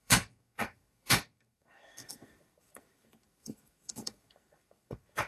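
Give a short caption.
Hammer striking a hand impact driver seated in a seized screw in a Yamaha PW50 engine case, trying to shock it loose.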